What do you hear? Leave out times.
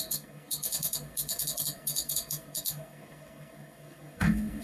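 Several quick runs of small plastic clicks from a computer mouse's scroll wheel being turned notch by notch.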